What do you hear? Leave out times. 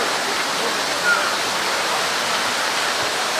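Steady rush of flowing water, with a couple of faint, brief voices in the distance.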